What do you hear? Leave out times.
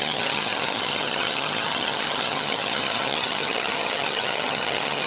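Broad multi-tiered river waterfall pouring into a plunge pool: a steady, even rush of falling water.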